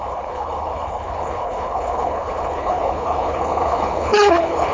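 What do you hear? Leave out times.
Diesel multiple-unit passenger train approaching and passing close by.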